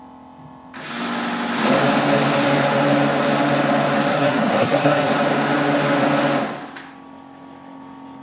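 Countertop blender running with water in its jug: switched on about half a second in, turned up to a higher speed a second later, whirring loudly and steadily for about five seconds, then switched off and spinning down, with a click just after.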